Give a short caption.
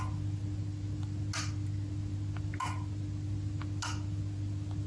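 Relays inside a Meross smart power strip clicking as its outlets are switched on and off one after another from a phone app.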